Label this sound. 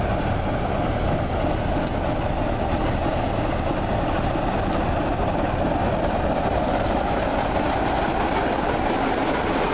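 diesel locomotive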